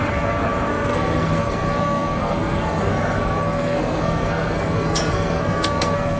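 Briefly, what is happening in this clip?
Steady hum and whir of factory production-line machinery.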